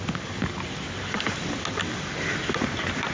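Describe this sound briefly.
Irregular sharp snaps and ticks of twigs and branches as a western lowland gorilla climbs and pulls at a leafy tree.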